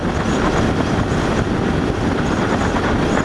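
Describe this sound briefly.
Motorcycle riding at a steady cruising speed: a continuous rush of wind and road noise over engine rumble, with a Screaming Eagle-equipped Harley-Davidson running just ahead.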